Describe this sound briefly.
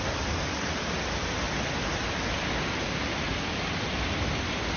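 River water pouring over a concrete weir, a steady rush of falling and running water.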